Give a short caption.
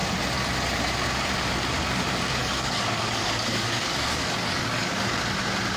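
Heavy diesel engines running: a wheel loader close by and a crawler excavator digging sand.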